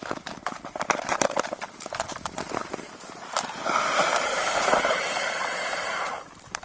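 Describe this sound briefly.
Long-distance (Nordic tour) skates gliding and scraping over clear black ice, with many sharp clicks as pole tips and blades strike the ice.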